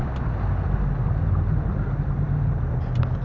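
A 70-horsepower outboard motor runs steadily as the boat moves under way: a low, even engine hum under a rush of wind and water.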